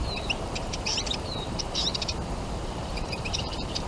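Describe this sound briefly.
Small finches, Eurasian siskins and European goldfinches, twittering and chirping in short high calls around a songbird trap cage.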